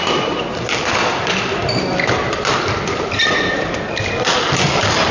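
Badminton hall sounds between points: several brief high squeaks of court shoes on the court mat, and scattered thuds and taps, echoing in a large hall.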